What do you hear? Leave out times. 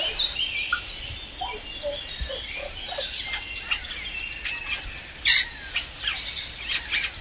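Several birds chirping and calling.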